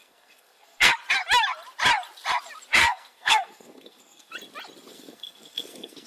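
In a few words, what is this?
dog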